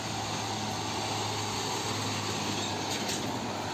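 Isuzu tanker semi-truck driving along the road: a steady low engine hum under an even rush of tyre and road noise.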